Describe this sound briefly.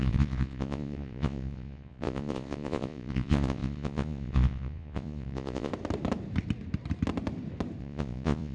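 Fireworks finale barrage.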